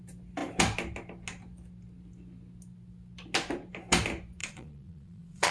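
Interior door's lever handle and latch clicking, with the door knocking against its frame, in several clusters about a second in, around the middle and near the end. The owner figures the latch is not catching properly.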